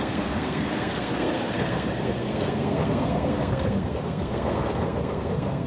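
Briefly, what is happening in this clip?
Toyota Land Cruiser 120 four-wheel drive crawling past on a rocky dirt track: a steady rumble of engine and tyres crunching over loose stones.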